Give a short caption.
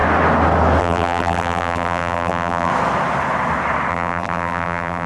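A vehicle passing by.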